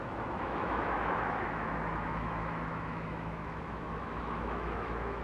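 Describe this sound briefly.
Jet aircraft engine noise across the airfield.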